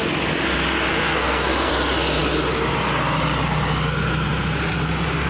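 A vehicle engine running with a steady drone and a loud, even rush of road or wind noise, starting abruptly just after the start and holding level.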